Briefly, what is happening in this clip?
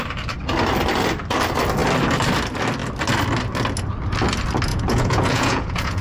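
Steel tie-down chain clinking and rattling as it is pulled through a backhoe's tie-down point and dragged over an aluminium trailer deck, with a chain binder handled; many short, irregular metal clacks.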